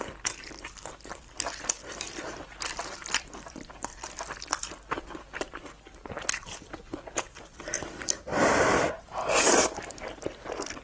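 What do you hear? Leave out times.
Close-miked eating of thick noodles in sauce: wet chewing and mouth clicks throughout, with several louder slurps as strands are sucked up.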